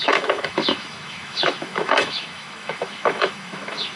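Plastic egg-turner rollers and the clear plastic incubator tray clicking and rattling as the rollers are pressed into place: a handful of short sharp clicks, the loudest a little past two seconds in.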